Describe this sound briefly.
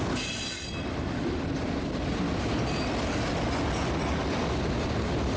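Freight train of enclosed autorack cars rolling past close by: a steady, loud rumble of steel wheels on rail.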